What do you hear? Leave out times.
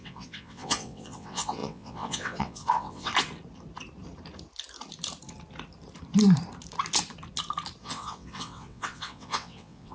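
Close-miked eating of spicy ox feet: biting and chewing hand-held pieces of gelatinous skin and tendon, with many irregular sharp mouth clicks and smacks, a few much louder than the rest.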